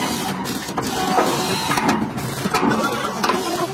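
Stick (arc) welding on steel, a continuous crackling sizzle, with several sharp hammer strikes on the metal.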